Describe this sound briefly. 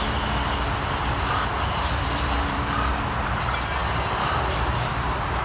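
A horse cantering on an arena's sand footing, its muffled hoofbeats under a steady low outdoor rumble.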